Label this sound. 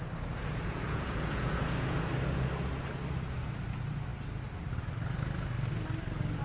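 vehicle engine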